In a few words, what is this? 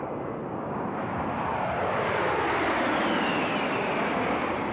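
jet aircraft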